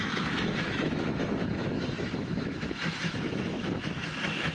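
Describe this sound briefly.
Steam locomotive hauling a train of coaches past at a distance: a steady mix of working exhaust and wheels running on the rails.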